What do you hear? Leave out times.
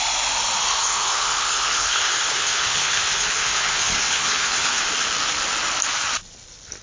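Cola poured from a bottle into a glass mug.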